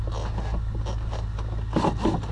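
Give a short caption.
Steady low hum of the tow plane's engine, heard from inside a glider's closed cockpit, with scattered sharp clicks and knocks from the cockpit.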